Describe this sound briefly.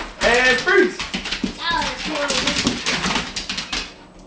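Dogs' claws clicking and scrabbling on a tile kitchen floor as several German Shorthaired Pointers leap and scramble in play, with a few short high-pitched cries among them.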